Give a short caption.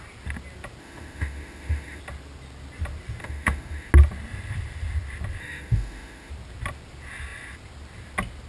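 Knocks and clicks of a small camera being handled at close range.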